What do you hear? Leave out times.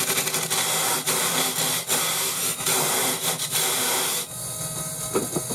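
A turning tool scrapes and cuts into the foot of a spalted maple bowl spinning on a Rikon midi wood lathe.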